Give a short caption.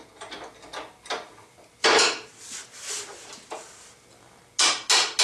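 Metal parts clanking and knocking as they are handled on a drill press's steel table.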